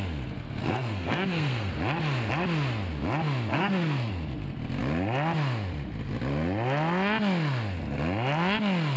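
Kawasaki Z1000's inline-four engine revved again and again through an SC-Project muffler held by hand against the exhaust pipe. It gives about ten quick blips, one a second or so, each rising and falling in pitch, with a longer rev about six and a half seconds in.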